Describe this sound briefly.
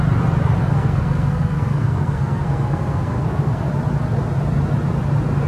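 Steady low rumble of a motor vehicle's engine running, with a few faint clicks.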